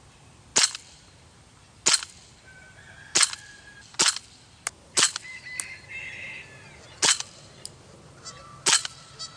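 KWC CO2 blowback Desert Eagle airsoft pistol fired semi-automatically, about seven sharp shots one to two seconds apart, with its CO2 cartridge running a little low. Birds call in the background between the shots, around the middle and again near the end.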